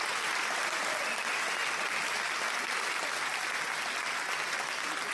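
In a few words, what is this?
audience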